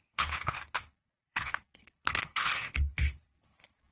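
Stiff heavy fabric strap pieces being picked up and shuffled on a cutting mat, with rustling and the clatter of small plastic sewing clips, in a string of short bursts.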